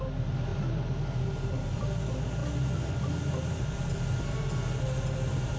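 Paint spray booth's extractor fan running steadily: a constant low hum under a rush of air.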